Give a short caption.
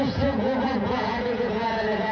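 A man's commentary speech.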